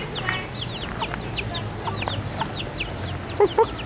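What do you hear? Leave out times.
Chickens.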